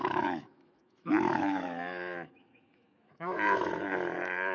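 Camel growling: four rough, pitched calls of about one to one and a half seconds each, separated by short pauses, their pitch wavering.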